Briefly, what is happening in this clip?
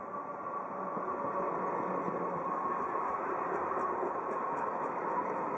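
Busy street ambience: indistinct crowd chatter under the steady noise of traffic.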